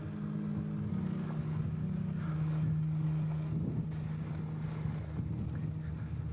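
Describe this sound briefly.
A heavy adventure motorcycle's engine pulls up a steep, loose, rocky climb.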